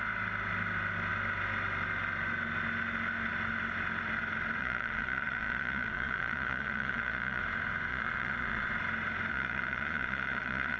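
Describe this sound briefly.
A 2016 Victory Cross Country 8 Ball's Freedom 106 V-twin runs steadily while cruising, heard from a mount on the moving motorcycle with steady wind and road noise.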